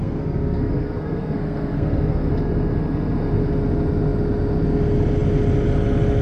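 Heavy diesel truck engine running steadily, with a steady whine over it.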